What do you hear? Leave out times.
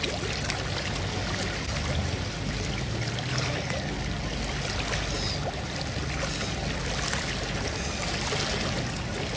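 Harbour water lapping and trickling steadily, with a faint low hum underneath.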